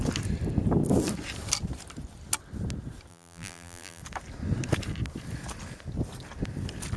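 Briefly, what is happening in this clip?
Footsteps of a person walking through wet grass and heather on boggy ground, an irregular run of brushing and crunching steps over a low rumble on the microphone.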